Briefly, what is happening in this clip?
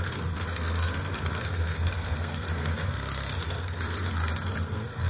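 Custom CoreXY 3D printer printing at high speed (600 mm/s, 80k acceleration): its stepper motors and belt-driven printhead make a continuous buzz and whine that shifts constantly with the rapid moves.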